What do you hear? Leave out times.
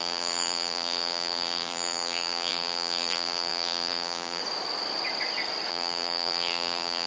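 Steady high-pitched insect chorus.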